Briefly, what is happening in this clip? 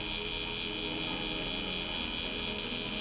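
Permanent-makeup pen tattoo machine running steadily with an electric buzz and high whine as its needle works pigment into the lip.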